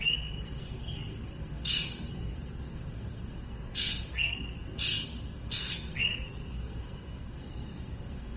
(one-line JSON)
{"title": "No., Fuqun Street, Xiangshan District, Hsinchu City, Taiwan - Summer Sunrise", "date": "2019-07-21 05:18:00", "description": "At daybreak, birds call from various distances away, within the Fuqun Gardens community. Recorded from the front porch. Stereo mics (Audiotalaia-Primo ECM 172), recorded via Olympus LS-10.", "latitude": "24.77", "longitude": "120.96", "altitude": "72", "timezone": "Asia/Taipei"}